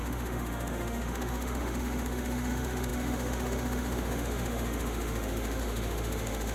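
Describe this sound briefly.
Bulldozer's heavy diesel engine running steadily.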